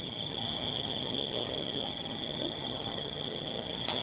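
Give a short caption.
Night insects trilling: a steady, high-pitched trill with a fast flutter.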